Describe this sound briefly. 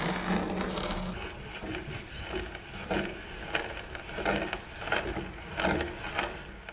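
Electric drill running at a steady speed, its bit boring dowel holes into wood through a metal dowelling jig.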